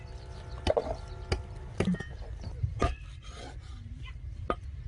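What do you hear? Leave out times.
A knife chopping onions on a wooden cutting board in quick strokes.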